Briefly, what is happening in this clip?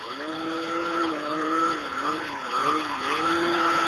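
Two-stroke dirt bike engine revving up and down while being ridden.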